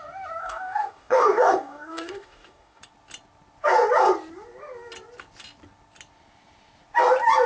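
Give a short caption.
A man imitating a dog.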